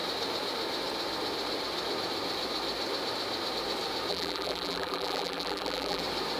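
A steady mechanical hum with a high hiss, unchanging throughout, like a fan or appliance running.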